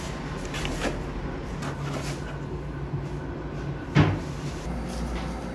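Cookies being packed into a paper takeaway box on a stainless steel counter: faint clicks of card around half a second in, then a single sharp knock about three and a half seconds in, over a steady low hum.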